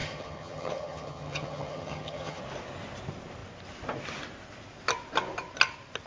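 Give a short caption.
Scattered light metallic clicks and taps, with a few louder knocks, as a tool pries the metal side cover off a Bafang 500 W e-bike hub motor.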